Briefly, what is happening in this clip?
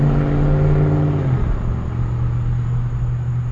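A motor vehicle passing by.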